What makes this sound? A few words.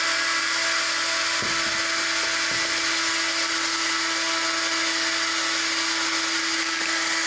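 electric motor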